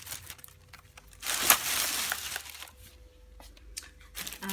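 Thin plastic shopping bag rustling and crinkling as hands rummage through groceries and pull out a plastic yoghurt bottle, in two louder bursts, about one and a half seconds in and near the end.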